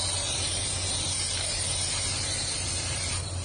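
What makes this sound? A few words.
spray paint can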